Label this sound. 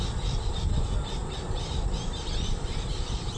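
bird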